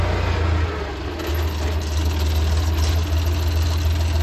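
Tractor's diesel engine running, heard from inside the cab as a loud, steady low drone. The engine note dips briefly about a second in, then holds steady.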